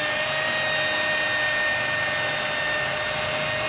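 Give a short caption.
Handheld electric rotary polisher running with its pad pressed on car window glass.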